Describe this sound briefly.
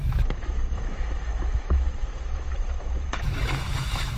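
Wind rumbling on the microphone over open water, with water lapping around a kayak.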